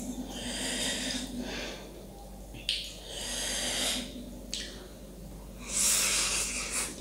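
Hissing breaths in and out through the mouth, about four of them, while eating double-spicy ramen noodles: the sound of someone cooling a mouth burning from the chilli.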